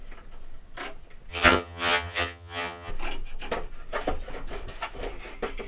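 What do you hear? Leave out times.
Irregular knocks, clicks and scrapes of a 360 mm AIO radiator with its fans being handled and tilted against a PC case.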